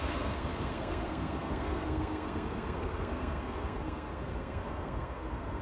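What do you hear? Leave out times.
Airbus A330 twin-jet airliner on final approach with gear down, its jet engines' roar and high whine building as it comes in low and passes close. The whine slowly drops in pitch.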